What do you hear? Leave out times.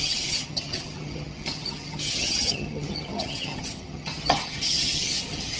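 Workshop machine noise from a tabletop automatic screw-locking machine: sharp clacks as a workpiece and its fixture are set onto the worktable, with intermittent hiss of air.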